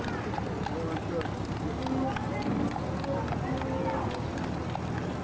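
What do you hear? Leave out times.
A carriage horse's hooves clip-clopping on a paved street, with voices in the background.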